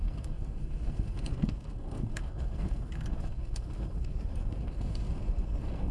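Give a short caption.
A vehicle driving over a bumpy dirt forest track: a steady low rumble with frequent knocks and rattles as it rides over ruts and stones.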